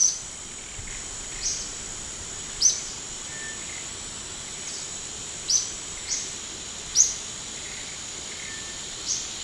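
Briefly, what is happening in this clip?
Outdoor ambience: a steady high-pitched insect drone, with short high chirps that fall in pitch, about ten of them at irregular intervals, most likely from a bird.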